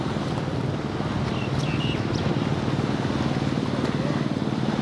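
Motorboat engine running steadily, a low even hum with a fast throb.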